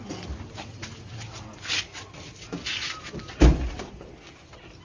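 Police jeep's door slammed shut with a loud, deep thud about three and a half seconds in, after a lighter knock about two seconds in.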